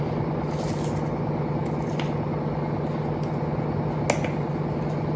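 A few light clicks and taps of a spoon and a plastic salt container as salt is spooned into a steel mixer jar, the sharpest click about four seconds in, over a steady low hum.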